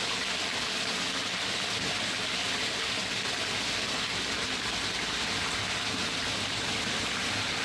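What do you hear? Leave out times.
Pieces of fermented fish (pla som) deep-frying in a wok of hot oil, with a steady, even sizzle.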